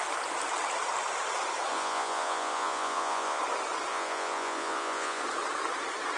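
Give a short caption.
Shallow creek water flowing and burbling over rocks in a steady rush.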